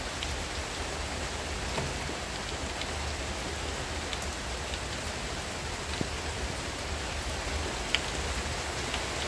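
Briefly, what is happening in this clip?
Steady rain falling on palm fronds and broad leaves: a constant hiss dotted with the taps of single drops, a few of them louder.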